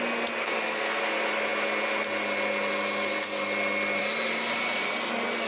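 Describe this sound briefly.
Kirby G5 upright vacuum cleaner running over carpet: mostly a steady rush of airflow from its large fan.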